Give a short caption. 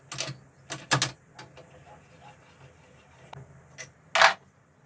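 Metal clinks and knocks of a wrench on the drawbar of an Axminster SX2.7 V2 (Sieg) mini mill as the spindle tooling is loosened and swapped.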